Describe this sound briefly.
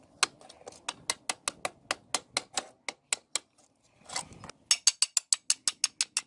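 Hammer blows on a steel chisel and the rusted metal fittings of a sword's grip.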